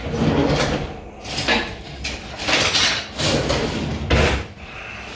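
Kitchen handling sounds: containers and utensils being moved and scraped on a counter, with one sharp knock about four seconds in.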